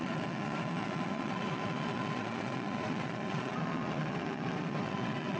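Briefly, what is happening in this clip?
Knuckle boom truck's engine and hydraulic system running steadily: a constant drone with a faint, even whine.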